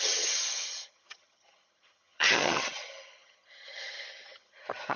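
A walker breathing hard close to the microphone: three loud breathy exhales a second or two apart, the last one softer, with a few short clicks near the end.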